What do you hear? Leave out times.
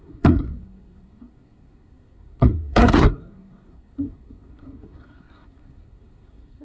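Canoe being paddled through still water.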